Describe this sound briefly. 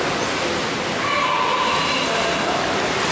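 Steady rushing water noise at a swimming pool.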